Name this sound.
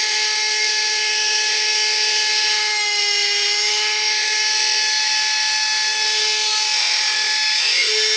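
vacuum cleaner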